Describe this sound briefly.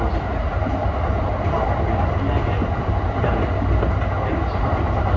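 E235-1000 series electric commuter train running, heard inside the leading car: a steady rumble of wheels on rail with a few sharp clicks of wheels passing over rail joints.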